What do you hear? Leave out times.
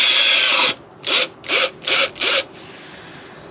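Electric drill boring a hole through a plastic water-tank filler cap.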